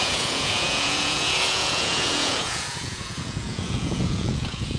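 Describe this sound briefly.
Handheld rotary tool running at high speed, enlarging a hole in a metal headlight bracket.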